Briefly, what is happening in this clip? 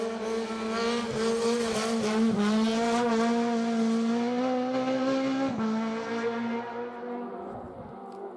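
Autobianchi A112 hillclimb car's four-cylinder engine revving hard, its pitch held high and dropping in steps at the gear changes.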